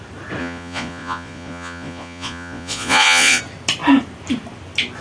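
Eating sounds of people chewing and sucking raw lemon slices at a table, with scattered small clicks and smacks of mouths and plates. A loud hiss-like rush lasts about half a second, about three seconds in.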